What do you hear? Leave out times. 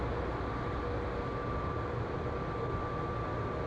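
Ride noise inside the Plane Train, Atlanta airport's underground people mover, running through its tunnel: a steady rumble with a faint, steady high whine.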